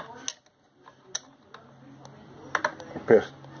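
A few light metallic clicks and clinks as a small steel wrench is handled against the metal frame of a Dillon reloading press. The sharpest clicks come in the first half-second, then scattered faint ticks.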